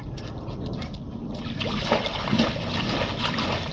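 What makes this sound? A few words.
dog splashing water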